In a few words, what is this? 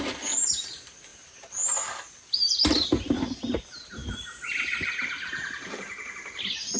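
birds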